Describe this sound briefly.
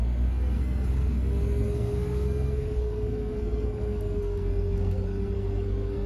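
Alexander Dennis Enviro300 single-deck bus's diesel engine heard from inside the passenger saloon, running at very high revs under acceleration.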